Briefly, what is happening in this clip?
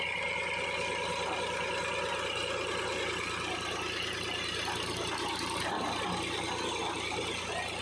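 Powertrac 434 DS Plus tractor's diesel engine running steadily while its hydraulic tipping trailer tips up and dumps a load of earth.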